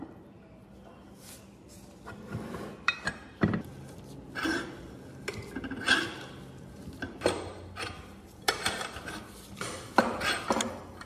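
Bench vise being put back together: the steel movable jaw slides into the cast-iron body with scraping and irregular metal knocks and clinks. Near the end the screw handle is turned, and the handle and screw clink as it winds.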